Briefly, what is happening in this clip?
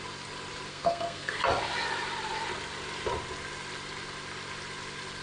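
Serving spoon scraping and knocking against a steel cooking pot and a terracotta bowl as mutton stew is dished out: a handful of short knocks and scrapes.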